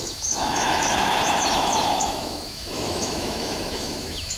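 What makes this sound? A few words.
breathing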